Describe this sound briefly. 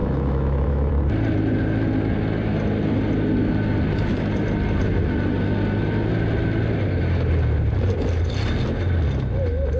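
Can-Am Outlander ATV engine running under way on a dirt trail, with its note shifting as the throttle changes and tyre and wind noise underneath.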